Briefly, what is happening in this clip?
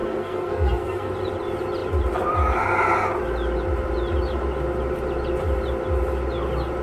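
Roosters crowing several times.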